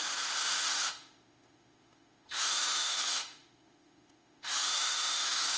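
Cordless drill driving Phillips screws back into the plastic cap of an extension-pole tip connector: three short runs of the motor, each about a second long, with pauses between.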